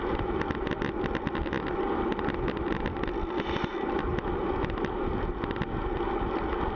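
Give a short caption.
Steady wind rush and road noise on a bicycle-mounted action camera while riding, with a few short higher-pitched buzzes.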